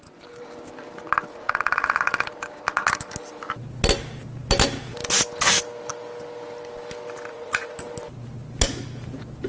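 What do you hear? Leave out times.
Hand socket ratchet clicking on connecting-rod cap bolts in a bare engine block.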